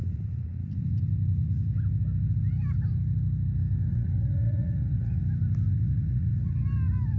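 Cattle mooing: one long, arching moo about halfway through and shorter falling calls near the end, over a steady low rumble.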